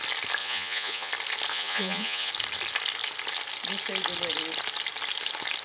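Rolled, stuffed lamb shoulder searing in hot oil in a pot, a steady dense sizzle and crackle of frying.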